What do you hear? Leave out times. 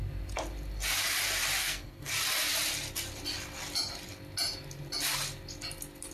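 A metal spoon scraping and clinking in a metal pan of water as raw beef meatball paste is scooped and dropped in, with wet squishing.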